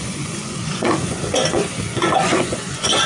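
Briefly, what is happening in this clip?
Metal spoon stirring potatoes and onions frying in spice masala in a metal pot, with a steady sizzle underneath.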